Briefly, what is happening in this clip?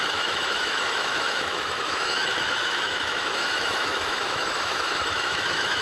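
Electric motor and drivetrain of an Absima AB1BL 1:10 brushless RC buggy whining, the pitch rising and falling as the speed changes, over a rough rolling noise from the tyres.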